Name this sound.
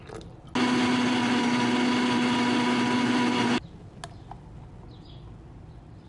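blender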